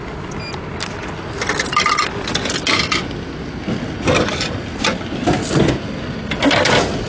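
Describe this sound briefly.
Hamburger vending machine dispensing a purchase.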